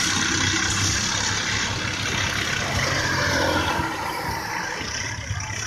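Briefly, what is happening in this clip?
Racing kart engines buzzing at speed as a kart goes along the near straight, with more karts running on the rest of the circuit.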